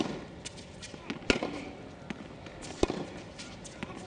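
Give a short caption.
Tennis rally.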